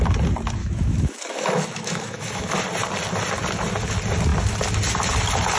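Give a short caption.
Live crawfish being cleaned: a busy clatter of shells knocking against each other and the container, with pattering, splashing water.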